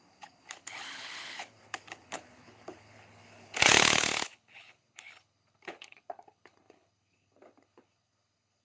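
Cordless impact wrench on the magneto rotor nut of a Kawasaki Rouser LS135 engine. There is a short whir about half a second in, then a loud burst of hammering just after four seconds as it spins the nut loose. Light metallic clinks follow as the nut and rotor are handled.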